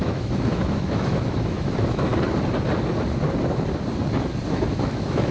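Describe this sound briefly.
Passenger train running at speed, heard from the side of the coach: a steady rumble of the wheels on the track with wind buffeting the microphone.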